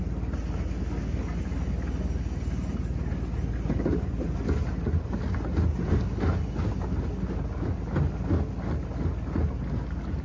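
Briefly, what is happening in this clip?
Jaw crusher running and crushing rock: a steady low machine drone under a dense, irregular stream of cracks and knocks as stones break and clatter in the jaw.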